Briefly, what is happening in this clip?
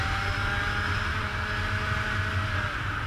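Rotax Max 125cc two-stroke kart engine at full racing speed, heard onboard.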